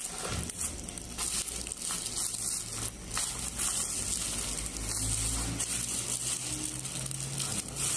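Plastic bubble wrap crinkling and crackling continuously as a bubble-wrapped package is handled and pulled open.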